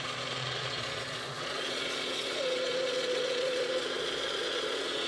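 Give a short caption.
Magic Bullet blender motor running continuously, grinding rolled oats into flour.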